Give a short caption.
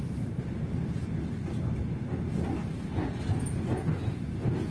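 Passenger train carriage running on the rails: a steady low rumble with scattered knocks and clicks from the wheels over the track.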